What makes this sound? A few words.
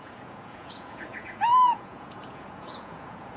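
monkey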